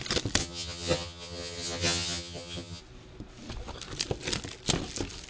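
Plastic shrink wrap crinkling and tearing with many irregular sharp crackles as it is pulled off sealed trading-card hobby boxes.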